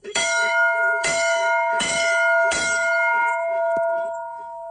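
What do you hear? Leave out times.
Brass temple bell rung by hand.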